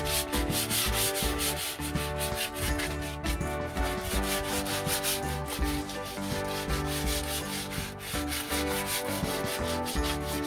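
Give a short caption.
120-grit sandpaper rubbed by hand back and forth along a van's steel exhaust pipe, a quick run of rasping scrapes, smoothing out wire-brush grooves and baked-on dirt.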